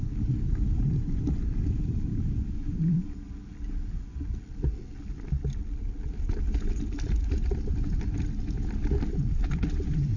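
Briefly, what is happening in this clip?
Mountain bike rolling along a dirt singletrack: a steady low rumble of wind buffeting the microphone and tyres on the trail, with scattered clicks and rattles from the bike over bumps.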